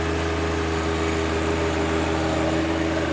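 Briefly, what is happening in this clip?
John Deere 1025R compact tractor's three-cylinder diesel running steadily at working speed, driving a PTO-powered offset flail mower through tall grass.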